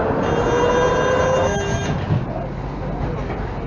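Tram running on rails, its electric traction motors whining and rising in pitch as it picks up speed, with a high-pitched squeal over it for about a second and a half. The whine and squeal cut off about two seconds in, leaving the rumble of the wheels with scattered clicks.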